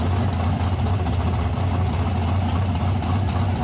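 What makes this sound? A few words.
truck engine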